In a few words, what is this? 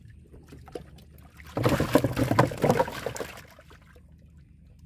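water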